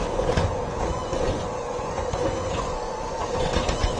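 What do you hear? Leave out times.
Electric hand mixer running with a steady hum, its beaters working through a bowl of cream cheese frosting, with a few light knocks against the bowl.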